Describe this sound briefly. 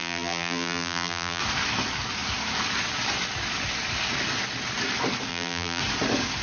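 Chicken pieces in curry spice paste sizzling in a wok as they are stir-fried, with a spatula scraping the pan now and then. The chicken is being tossed through the paste until about half cooked.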